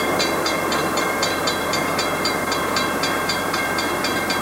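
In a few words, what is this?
passenger train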